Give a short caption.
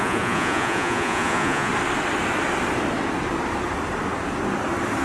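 Steady rushing noise of a Shonan Monorail suspended train approaching on its rubber tyres inside the overhead steel track beam, mixed with street traffic below.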